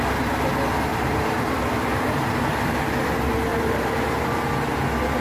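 Heavy multi-axle military bridge-laying truck driving slowly past close by: a steady low engine rumble with a faint whine above it.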